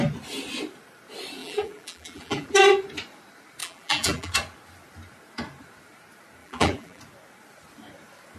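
Wooden loft hatch panel being handled and set back into the ceiling opening: a string of sharp knocks, clunks and scrapes, with the loudest knock about six and a half seconds in.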